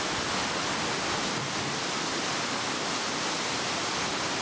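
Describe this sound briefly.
Steady rushing of whitewater breaking and churning through a concrete artificial whitewater channel.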